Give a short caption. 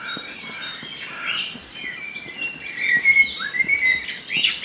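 Dawn chorus: many songbirds singing at once, their songs and trills overlapping.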